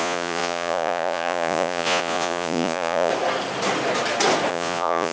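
Bowling alley din: balls rumbling down lanes and pins clattering, with several sharp crashes, and voices chattering in the background.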